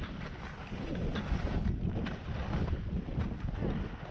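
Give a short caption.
Skis sliding slowly over packed, rutted snow, a steady hiss with scattered small scrapes and clicks, under low wind rumble on the camera microphone.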